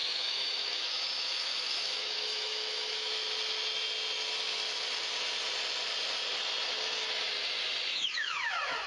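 Electric miter saw running steadily, its blade lowered through a strip of tape on the saw table to cut a zero-clearance slot. The motor has just spun up as it starts, then winds down with a falling whine about seven and a half seconds in.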